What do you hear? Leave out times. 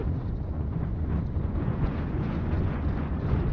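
Steady wind noise on the microphone of a camera riding on a moving 250cc X-Terra motorcycle, over the low sound of its engine and tyres on a loose gravel road.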